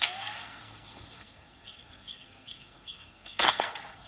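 Two sharp cracks from a PCP air rifle firing 23-grain slugs: one right at the start and a second, with a quick double peak, about three and a half seconds in. Between them a bird chirps about twice a second, and a steady high insect buzz comes in about one and a half seconds in.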